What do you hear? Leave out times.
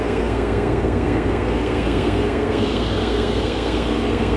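Automatic offset printing plate processor running with a steady, even whir and hum as a plate feeds out through its rollers.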